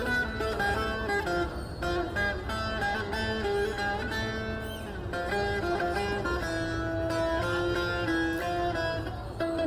Istanbul, Istiklal. - Streetmusician playing Saz at Istiklal Caddesi